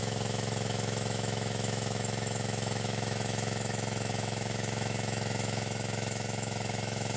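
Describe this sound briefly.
Small petrol-engine water pump running steadily at a constant speed, drawing water out of the pond through its suction hose.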